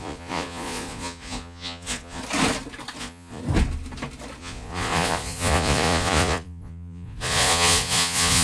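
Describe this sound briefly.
Kitchen handling sounds: parchment paper and plastic food packaging rustling and crinkling in bursts, with sharp clicks and clatter from utensils and a metal air-fryer basket.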